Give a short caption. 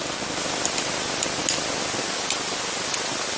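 Small, sharp metallic clicks and ticks from a precision screwdriver working a tiny screw in the rear mount of a Nikon zoom lens, about five at irregular intervals.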